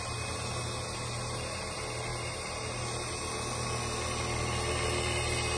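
Electric coil-winding machine running steadily with a low hum, spinning a Telecaster pickup bobbin as it winds on magnet wire, the traverse arm guiding the wire.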